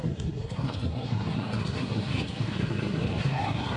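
Wind buffeting the phone's microphone: a loud, steady low rumble, with a voice coming in near the end.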